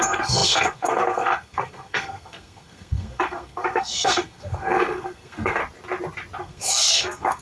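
Livestock in a stable making many short, faint calls, with a shush about half a second in and a louder breathy hiss near the end.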